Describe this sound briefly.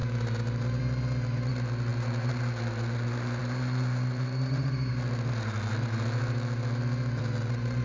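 Small FPV quadcopter's electric motors and propellers whirring, recorded on board.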